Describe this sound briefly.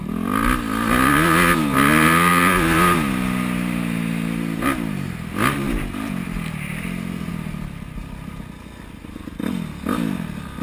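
2009 Yamaha YZ250F's four-stroke single-cylinder engine riding a motocross track, revving up and falling back over and over as the throttle is opened and closed through corners and straights, heard from a helmet-mounted camera.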